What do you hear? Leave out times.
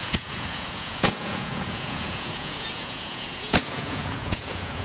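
Aerial firework shells bursting: four sharp booms in two pairs.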